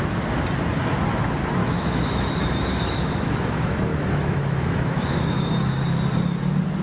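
Steady low engine hum under the general noise of an open-air market, with a faint high whine heard twice.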